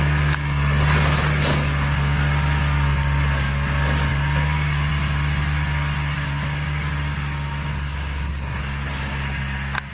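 Polaris 250 4x4 ATV engine running steadily in low range under load, pulling a heavy trailer of wood rounds, growing gradually quieter. A few sharp knocks and a short rattle come through, about half a second in and again near the end.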